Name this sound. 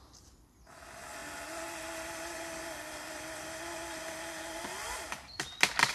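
chainsaw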